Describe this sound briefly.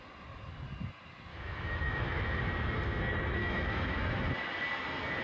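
Airbus A320 jet engines.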